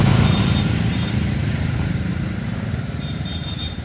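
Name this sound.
rumble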